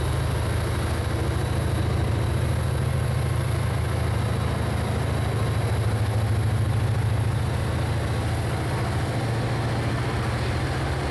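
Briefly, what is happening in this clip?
CN SD40-2 diesel-electric locomotive's turbocharged EMD 645 engine working hard as it throttles up, a steady deep engine drone with a high turbocharger whine that climbs slowly in pitch as the locomotive passes close by.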